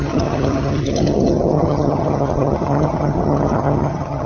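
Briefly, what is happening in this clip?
Steady rumble of wheels rolling over rough asphalt, with wind buffeting the microphone.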